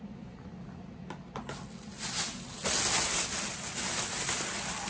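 Handling noise from tobacco packages being picked up and moved: a couple of small clicks about a second in, then a rustling, scraping noise from about two seconds in.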